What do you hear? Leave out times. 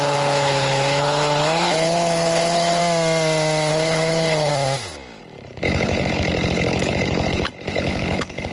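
Stihl MS462 two-stroke chainsaw with a ripping chain on a long bar cutting lengthwise along the grain of a white fir log at full throttle, its pitch wavering as the chain loads in the cut.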